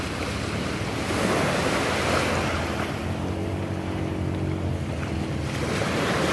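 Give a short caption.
Small waves breaking and washing up over rocks and sand at the water's edge, the rush swelling and easing several times as each wave comes in.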